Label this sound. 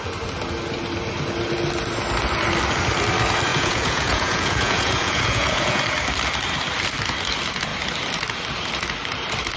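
model train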